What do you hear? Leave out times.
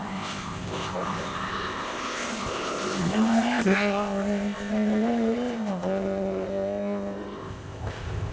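Rally car engines at full throttle on a special stage.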